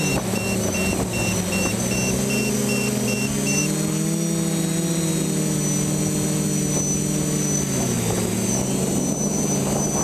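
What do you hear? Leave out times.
Team BlackSheep (TBS) FPV multirotor's electric motors and propellers buzzing close to its onboard GoPro in flight. The pitch rises and falls with the throttle.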